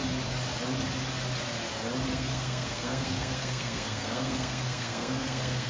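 Seat Ibiza Bocanegra's turbocharged petrol engine being revved at standstill through its factory exhaust: short rev blips rising and falling roughly once a second over a steady running note.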